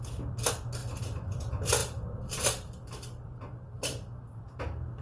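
Kitchen handling sounds: about five light clicks and knocks, a second or so apart, as items on the counter are picked up and set down, over a steady low hum.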